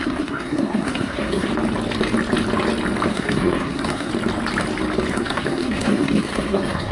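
Steady gushing of running water, like a fountain spraying.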